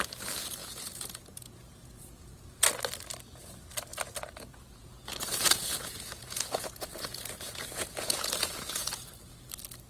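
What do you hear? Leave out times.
A plastic bag crinkling as loose substrate is scooped out of it with a plastic cup and poured into a clear plastic tub, in irregular bursts of rustling and pouring with quieter gaps between.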